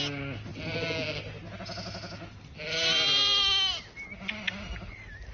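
Zwartbles sheep bleating: a short call at the start, fainter calls around a second in, and one long, loud bleat about three seconds in. Two short, sharp clicks follow soon after.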